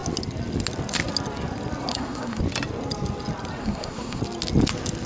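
Cling film being peeled off a slab of chocolate truffle mixture: soft crinkling with a few sharp crackles, the sharpest about half a second in and near the end.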